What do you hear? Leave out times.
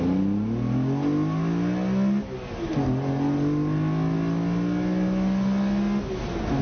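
BMW E46 M3's S54 straight-six with a CSL intake airbox, heard from inside the cabin under hard acceleration.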